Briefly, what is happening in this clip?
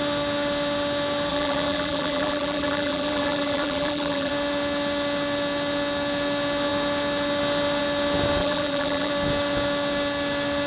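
Hubsan Spyhawk RC plane's electric motor and propeller whining at a steady pitch, picked up by the onboard camera, with wind noise underneath.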